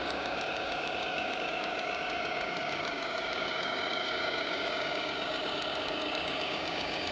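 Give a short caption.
Scale RC construction trucks running, an engine-like mechanical sound with a wavering whine and a fine regular pulse.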